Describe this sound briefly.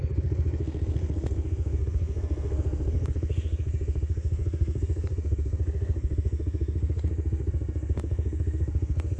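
Kawasaki Dominar 400's single-cylinder engine idling steadily through a budget aftermarket muffler, with a deep, bassy exhaust note.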